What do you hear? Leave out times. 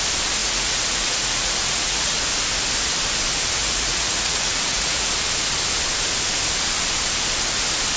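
Steady white noise: an even, unchanging hiss with no other sounds in it.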